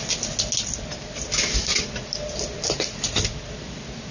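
Eurasian eagle-owl feeding on raw meat, its beak tearing at the food: faint, scattered short clicks and soft tearing noises, eight or so in a few seconds.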